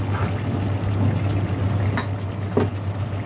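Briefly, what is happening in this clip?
Thick gourd curry simmering and bubbling in an aluminium kadai over a gas flame, steady throughout.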